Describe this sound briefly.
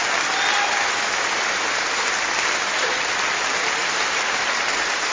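Theatre audience applauding steadily during an opera curtain call.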